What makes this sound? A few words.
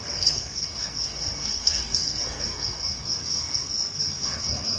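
cricket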